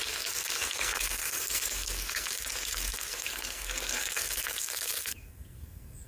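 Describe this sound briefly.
Whole quail deep-frying in a wok of hot oil.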